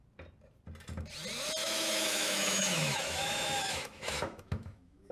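Cordless drill/driver driving a lag screw through a stair lift track foot into a wooden stair tread. The motor whines for nearly three seconds, its pitch falling near the end, then runs again briefly.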